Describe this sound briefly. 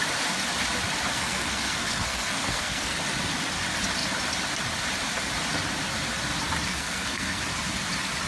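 Hail and heavy rain pelting a paved street: a steady dense hiss with scattered small clicks of hailstones.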